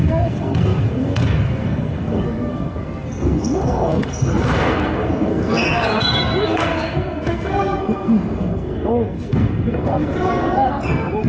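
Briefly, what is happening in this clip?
Basketball bouncing on a hardwood gym floor during play, with players and spectators shouting in a large gym.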